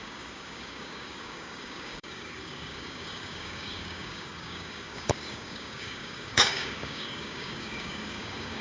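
A football kicked hard with a boot: one sharp, loud strike about five seconds in, then a second hit with a brief rattle a little over a second later as the ball reaches the goal end. Steady outdoor background noise throughout.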